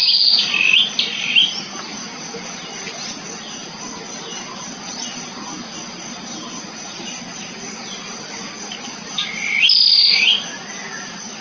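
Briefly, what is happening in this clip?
High-pitched animal calls in a few separate bursts, falling in pitch.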